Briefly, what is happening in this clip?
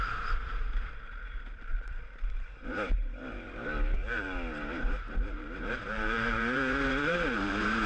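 Husaberg TE 300 two-stroke single-cylinder enduro engine running hard off-road, its pitch swinging up and down as the throttle opens and closes, with wind noise and scattered sharp knocks.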